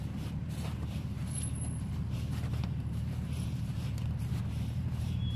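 Off-road SUV engine running steadily at low revs, with a couple of brief high squeaks about one and a half seconds in.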